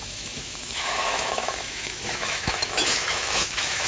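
Apple frying in chili oil in a hot pan: a sizzle that swells about a second in as passion fruit goes into the pan, then clinks and scrapes as the pan is stirred and tossed.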